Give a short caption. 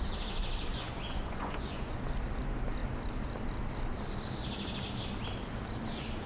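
Insects chirring in a steady, rapidly pulsing high trill, over a steady low outdoor rumble.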